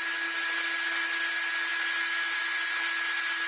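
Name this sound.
cordless drill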